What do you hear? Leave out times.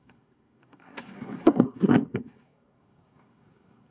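Hands handling a minivan's cargo-area floor panels and trim.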